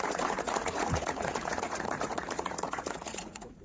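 Applause from a small group clapping by hand, a dense patter of claps that fades out near the end.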